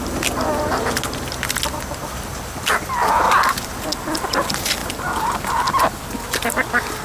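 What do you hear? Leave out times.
Backyard hens clucking as they crowd round a cookie held out by hand, with scattered sharp clicks of beak pecks.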